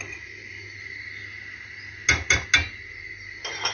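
Metal spoon clinking against kitchenware as cornstarch is spooned into a pot of milk: three quick sharp taps a little after two seconds in, then two lighter clinks near the end.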